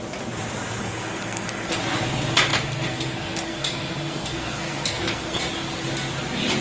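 Fish sizzling in wire grill baskets over hot charcoal, with a few sharp metallic clinks as the baskets are handled on the grill. The sound cuts out abruptly for a moment near the end.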